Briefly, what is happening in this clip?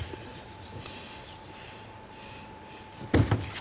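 A few sharp knocks in a quiet room, over a faint steady hum.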